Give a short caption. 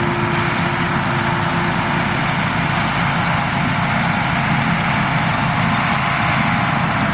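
Engine-driven hay mower pulled by a mule team, running steadily as it cuts standing winter rye.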